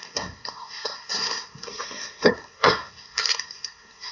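Rustling and crinkling as things are handled on the table, in short irregular bursts, with two sharp knocks about two and a half seconds in, the second the loudest.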